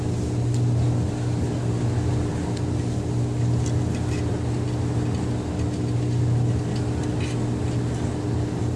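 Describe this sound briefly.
A steady low mechanical hum, like a fan or appliance running in the room, with faint scattered ticks and taps of a kitten's claws and paws on a wooden TV tray.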